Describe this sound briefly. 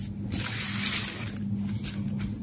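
Fork tines pressed along the edges of puff pastry on baking paper.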